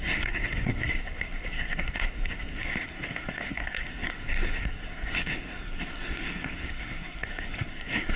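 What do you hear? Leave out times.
Mountain bike rolling downhill on a dirt singletrack: tyres on dirt and the bike rattling over bumps, with many small clicks and a few sharper knocks.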